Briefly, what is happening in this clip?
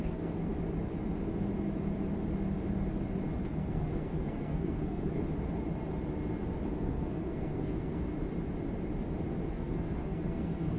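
Scania L94UB single-deck bus heard from inside the saloon: the diesel engine and road noise run steadily.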